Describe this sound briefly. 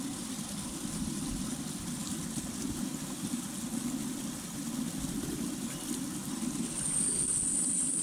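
A small shallow stream running over stones, a steady low rushing.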